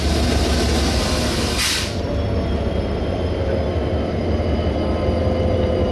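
GM/EMD-engined class 65 'Jimmy' diesel-electric locomotive idling with a steady low rumble and a faint high whine. Two short bursts of air hiss, one at the start and one about one and a half seconds in.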